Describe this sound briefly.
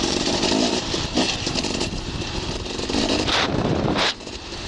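Enduro motorcycle engine running as the bike rides a rough dirt trail, heard from an on-board camera.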